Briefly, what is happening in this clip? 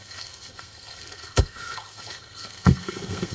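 A hand digging tool chopping into clay soil: about eight sharp strikes at irregular intervals.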